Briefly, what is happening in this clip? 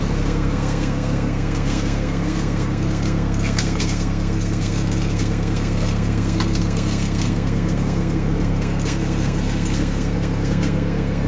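A steady low hum runs throughout, with light scattered rustles and clicks from hands spreading cheese over a pizza on a baking tray.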